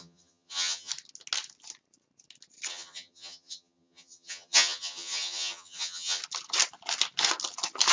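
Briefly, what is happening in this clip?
Upper Deck Series 1 hockey card pack handled by hand.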